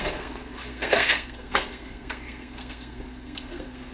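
A few sharp clinks and knocks of a utensil against a mixing container while soap batter is poured, the loudest about a second in and another shortly after.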